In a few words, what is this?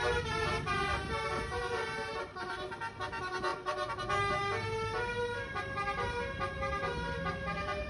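bus horn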